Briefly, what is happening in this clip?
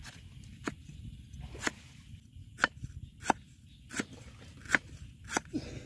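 Cleaver slicing a lemongrass stalk into thin rings on a wooden chopping block: sharp knocks of the blade on the wood.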